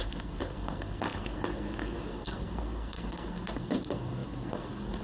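Close-up eating sounds of a chocolate-coated Magnum ice cream bar: the thin chocolate shell cracks in sharp, irregular crackles as it is bitten, with soft chewing and mouth sounds between them.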